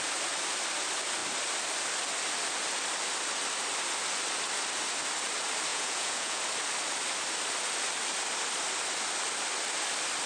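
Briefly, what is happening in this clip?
Waterfall in strong spring flow, water pouring over wide rock ledges into a pool: a steady, even rush that is mostly hiss with little low rumble.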